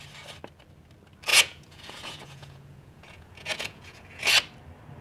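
Freshly sharpened spey blade of a stockman pocket knife slicing through printer paper: about five short hissing slicing strokes, each a fraction of a second. The strokes are the paper test of the blade's edge, which cuts cleanly.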